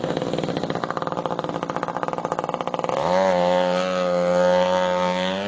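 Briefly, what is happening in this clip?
21.2 cc Echo two-stroke string-trimmer engine with a straight pipe, running in an RC boat.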